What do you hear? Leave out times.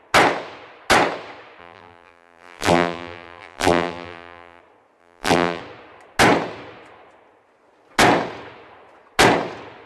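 Semi-automatic AR-15-pattern rifle (Uronen Precision UR-15 with a three-chamber compensator) fired as single aimed shots.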